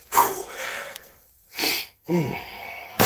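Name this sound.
revolver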